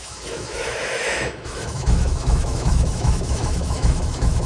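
Back of a Qiangsheng Luban rabbeting block plane blade being rubbed flat on water-lubricated adhesive-backed abrasive paper: a steady rubbing and scraping of steel on grit. It is the flattening stage, working the factory grind marks off until the edge is flat and shiny.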